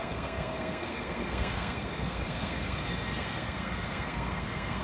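Washington Metro train rolling in along the platform: a steady rumble of wheels on rail with faint squeal tones, and two short hisses about two and three seconds in.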